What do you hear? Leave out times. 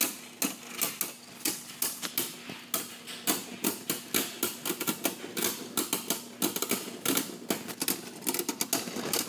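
Two Beyblade Burst spinning tops (Arc Bahamut and Tornado Wyvern) clashing against each other in a plastic stadium. A few louder knocks come first.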